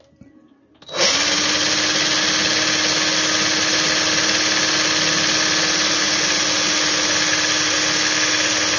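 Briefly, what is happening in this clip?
Cordless drill running a wood drill bit through a wooden wall panel.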